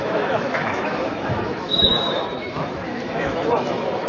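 Futsal ball kicked and bouncing on a sports-hall floor, amid players' shouts and chatter. A short, steady referee's whistle sounds about two seconds in as play restarts.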